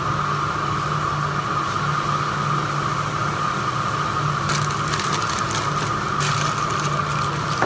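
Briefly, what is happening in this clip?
Steady hum of commercial kitchen exhaust hood fans, with a few light clicks from tongs and takeaway boxes being handled.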